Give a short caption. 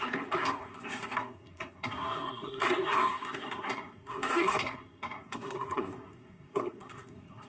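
A metal spoon stirring thick chutney in a steel saucepan, scraping and knocking against the pan's sides and bottom in irregular strokes.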